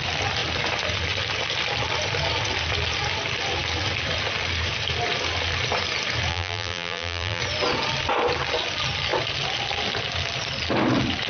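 Small garai fish shallow-frying in hot mustard and refined oil in a kadhai, a steady sizzle with light crackles. Two short, louder clatters come in the second half as the pan is gripped and turned.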